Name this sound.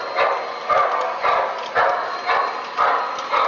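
model train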